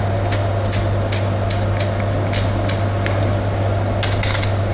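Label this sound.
toothbrush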